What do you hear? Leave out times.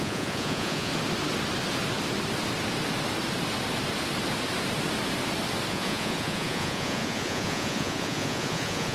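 Waterfall and river rapids: a steady, unbroken rush of falling and churning water.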